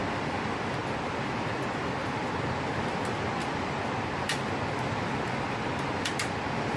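Steady rushing noise of an indoor shooting range's ventilation, with a few sharp clicks, two of them close together near the end.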